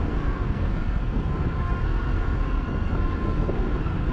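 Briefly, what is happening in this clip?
Honda XRE300's single-cylinder engine running steadily while the motorcycle cruises, mixed with wind rushing over the microphone.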